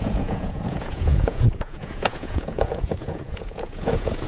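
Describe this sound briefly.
Plastic trim tools prying at the edge of a BMW F10 5 Series rear door panel, scraping and knocking against it.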